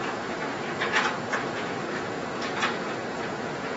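A few faint, light metallic clicks as a small steel locknut is threaded by hand onto a Romex cable connector in the sheet-metal top of a vent hood.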